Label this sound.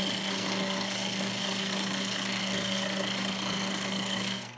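wood lathe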